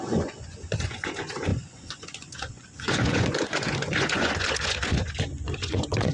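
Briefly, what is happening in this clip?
Close crinkling and rustling of plastic, with scattered clicks.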